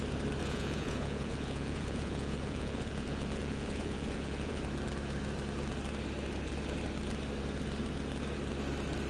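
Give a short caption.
L-13 Vivat motorglider's piston engine and propeller running steadily in flight, heard from inside the cockpit.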